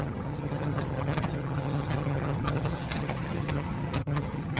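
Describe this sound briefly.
JCB 3DX backhoe loader's diesel engine running steadily under load as the backhoe arm digs and spreads soil, with scattered clicks and knocks.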